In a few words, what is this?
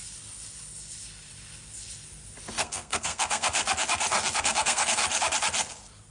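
tyre repair tools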